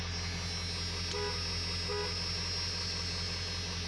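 1997 Ford F350's 7.3 Powerstroke turbo-diesel V8 idling steadily, heard from inside the cab. Two short beeps sound about one and a half seconds in and again just under a second later.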